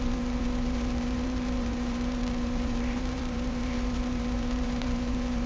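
Steady low electrical hum in the recording, with a brief soft noise just after the start and one faint click near the end.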